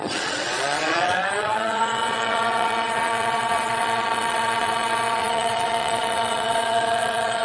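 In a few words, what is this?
lathe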